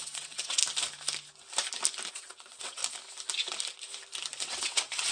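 Tissue paper crinkling and rustling with many small sharp crackles as a small wrapped package is unwrapped by hand.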